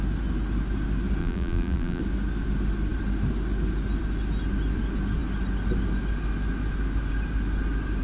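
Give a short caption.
A steady low rumble with a faint, steady high whine above it, unchanging throughout; no bird calls stand out.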